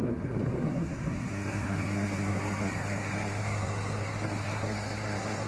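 Diesel engine of a logging truck approaching and coming past, a steady drone.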